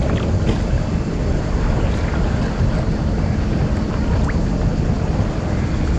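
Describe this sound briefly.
Calm sea water washing gently against the shore rocks, a steady low wash with a few faint clicks.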